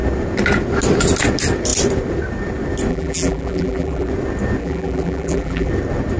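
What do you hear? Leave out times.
Light clicks and taps from a drinking glass and a glass bottle being handled on a table.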